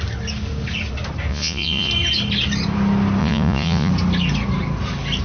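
Budgerigars chirping and chattering, with many short high calls overlapping.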